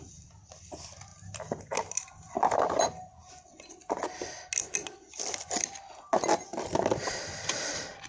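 Light metal clicks and short scrapes as a pin spanner is fitted to a Black & Decker angle grinder's disc lock nut and worked to loosen it.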